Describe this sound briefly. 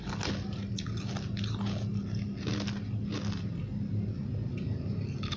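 Biting and chewing of white, snowball-like chunks of ice.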